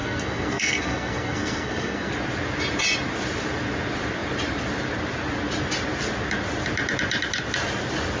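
Chopsticks setting fried prawn rolls down on a slate plate: a sharp click about half a second in and a short clatter about two and a half seconds in. Near the end a metal spoon taps rapidly against the slate, about eight quick clicks, as mayonnaise sauce is spooned out. A steady low rumble runs underneath.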